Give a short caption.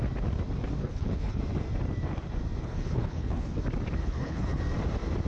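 Wind buffeting hard on the microphone while a Kawasaki Ninja 250 is ridden at road speed, with its parallel-twin engine running underneath.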